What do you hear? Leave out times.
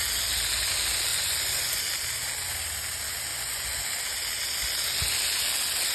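Garden hose spray nozzle hissing steadily as it sprays water over seedlings in plastic planter boxes and onto the lawn.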